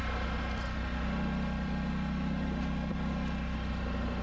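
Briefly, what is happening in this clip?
Polaris Scrambler 1000 ATV engine running at a steady cruising speed under way, a constant drone that hardly changes in pitch.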